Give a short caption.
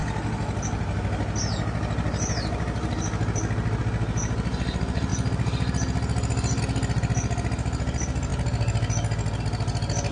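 Tractor engine running steadily while it puddles a flooded rice paddy, heard from some distance.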